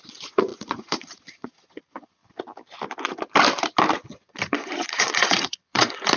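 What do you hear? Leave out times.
Plastic trading-card pack wrappers crinkling and being torn open by hand, with clicks of cards and packaging being handled.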